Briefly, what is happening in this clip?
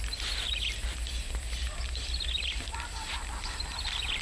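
Wind rumbling steadily on the microphone.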